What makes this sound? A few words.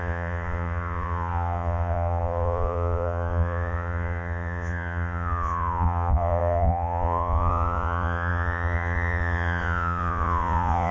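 siren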